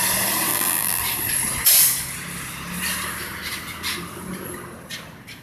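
Semi truck pulling a tanker trailer driving off across a railroad crossing, its diesel engine running, with a sudden loud burst about two seconds in, the loudest sound here.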